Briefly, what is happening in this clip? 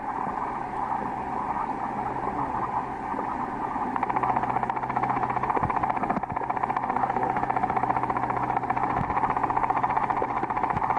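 Underwater ambience picked up by a submerged camera: a steady hiss with a low hum underneath and scattered faint clicks.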